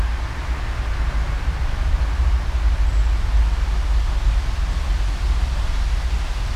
all the mornings of the ... - aug 20 2013 tuesday 06:51